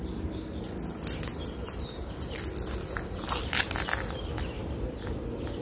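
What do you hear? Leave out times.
Outdoor ambience.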